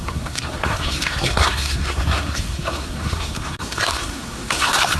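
Bare feet wading through shallow muddy water, sloshing and splashing irregularly, with a cluster of louder splashes about four to five seconds in.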